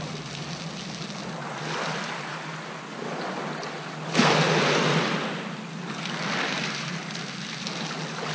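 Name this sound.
waves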